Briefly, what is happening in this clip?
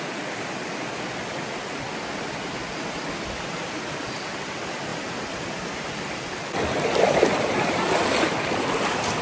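Creek water rushing steadily over rocks.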